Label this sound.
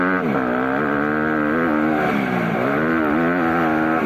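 engine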